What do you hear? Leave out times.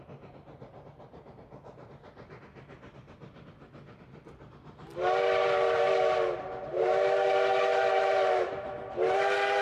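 Narrow-gauge steam locomotive's chime whistle.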